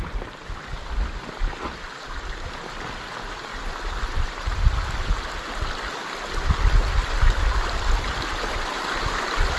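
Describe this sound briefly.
Outdoor ambience.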